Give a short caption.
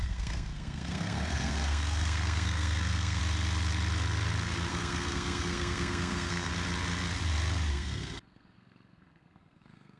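Homemade paramotor's single-cylinder four-stroke engine, fitted with a chambered aluminum muffler, running at high throttle; the throttle is eased back and opened again a few times, so the pitch drops and climbs.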